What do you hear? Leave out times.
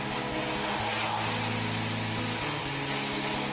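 Car engine and wet-road tyre noise heard from inside a moving car's cabin.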